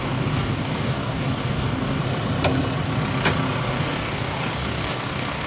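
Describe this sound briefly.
The JCB 85Z-1 midi excavator's diesel engine idling steadily.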